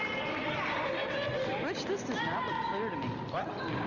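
Busy school-gym sound during a youth basketball game: overlapping voices of players and spectators, with players' running footsteps and a basketball bouncing on the court, a couple of sharper thuds standing out.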